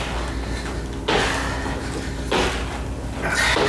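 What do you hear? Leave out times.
A woman breathing hard after a cardio plyometric interval.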